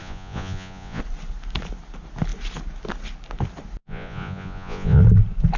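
Footsteps crunching and clicking on a dirt and gravel trail at a walking pace. After a sudden break, a loud low grunt or thump comes a little after five seconds in.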